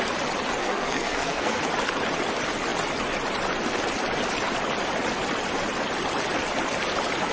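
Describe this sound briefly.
Steady rush of a fast-flowing river: an even wash of running water that keeps on without pauses or changes.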